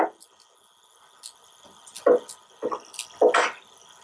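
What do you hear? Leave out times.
Plastic slot covers being prised out of a TIG welder's water cooler housing with a flathead screwdriver: a string of irregular sharp clicks and knocks of plastic and metal, about ten in all.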